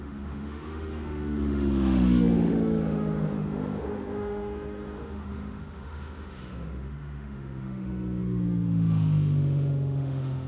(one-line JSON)
{"title": "Scarborough UK - Scarborough Road Races 2017 ... lightweights ...", "date": "2017-06-24 10:00:00", "description": "Cock o' the North Road Races ... Oliver's Mount ... Super lightweight practice ...", "latitude": "54.27", "longitude": "-0.40", "altitude": "142", "timezone": "Europe/London"}